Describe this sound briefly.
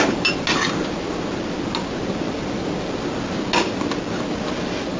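A few sharp metal clicks and clinks as an aluminium AndyMark Toughbox side plate is fitted down onto the gearbox over its shafts and bearings.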